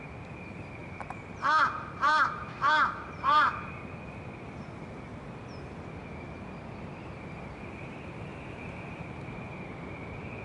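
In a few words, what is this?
crow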